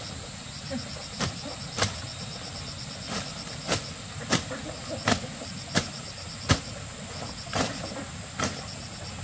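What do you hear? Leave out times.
Insects trilling steadily.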